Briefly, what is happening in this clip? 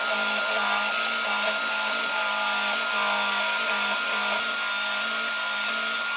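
A cordless drill spinning a sanding disc against a plywood edge.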